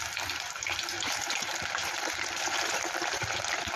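Soya chunk kababs deep-frying in hot oil: a steady sizzle and bubbling, thick with many small crackles and pops.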